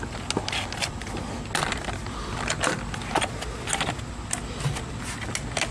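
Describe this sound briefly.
Irregular sharp clicks and clanks of a kayak cart's frame parts and bunker bars being handled and fitted together, a dozen or so separate knocks spread unevenly.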